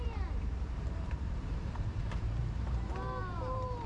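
Steady low rumble of a car driving slowly, heard from inside the cabin. Short wordless voice sounds rise and fall right at the start and again in the last second.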